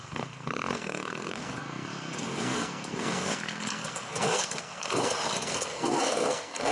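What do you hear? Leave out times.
Enduro dirt bike engines revving, the pitch climbing and dropping over and over as the throttle is opened and shut, with a run of sharp bursts of revs later on.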